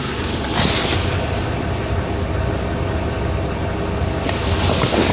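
BMW N52 3.0-litre straight-six idling, heard from inside the cabin of a manual-gearbox 130i. A rattle comes from the back of the engine, where it meets the transmission, and stops when the clutch pedal is pressed; the owner is 90% sure it is a failing dual mass flywheel.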